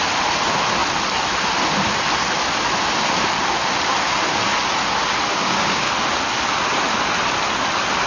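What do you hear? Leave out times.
Garden water fountain running: fan jet nozzles and a tall vertical jet spraying and splashing into the basin, a steady rushing hiss of falling water.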